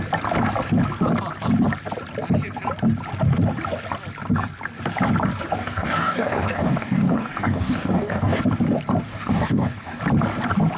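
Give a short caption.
Lake water splashing and sloshing close to a kayak-mounted microphone as kayaks are paddled, with wind buffeting the microphone. The sound is a continuous, irregular rush with no steady rhythm.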